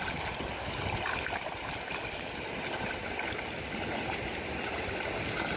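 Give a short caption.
Water splashing and sloshing as a cast net holding thrashing fish is hauled in by hand through shallow river water: a steady run of small splashes.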